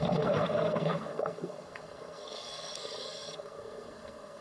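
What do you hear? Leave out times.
Scuba diver's regulator heard underwater.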